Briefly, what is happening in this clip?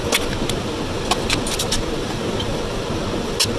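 Sharp metallic clicks from a hand crimping tool closing on a wire terminal.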